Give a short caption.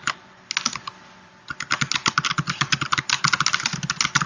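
Typing on a computer keyboard.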